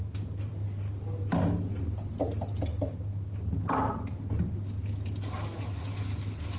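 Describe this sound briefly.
Rice being washed in a plastic bowl at a kitchen sink: water trickling and sloshing.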